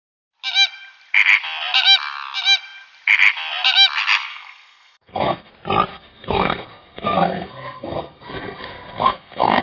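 Animal calls in two separate takes. First comes a run of high, pitched calls broken by two sharp clicks. Then, from about five seconds in, a series of short, lower calls repeats roughly twice a second.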